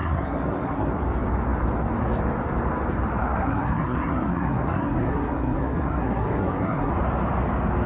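Steady outdoor background noise with a faint low hum that slowly rises in pitch through the middle.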